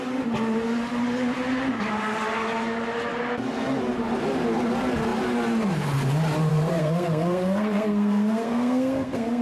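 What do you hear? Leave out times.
Rally car engine at full stage pace, its revs climbing and falling again and again through the gears, with two deep drops in revs as it slows for corners.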